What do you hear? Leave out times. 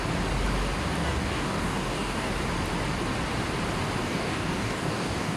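River water rushing over rocks and rapids, a steady rushing noise.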